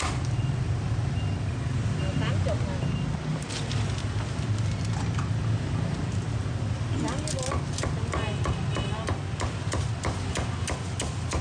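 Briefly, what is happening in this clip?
Meat cleaver chopping roast pork on a thick round wooden chopping block.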